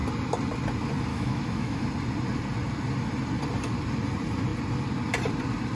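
Steady low hum of a kitchen fan running, with a few light clicks of a fork and spatula against a metal baking sheet as breaded pork chops are turned.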